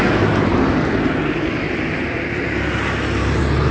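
A vehicle engine running, with noisy rumble throughout and a steady low hum growing stronger about halfway through.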